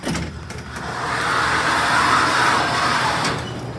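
Hydraulic elevator's sliding doors opening: a click near the start, then a smooth whoosh that swells over about two seconds and fades, over a steady low hum.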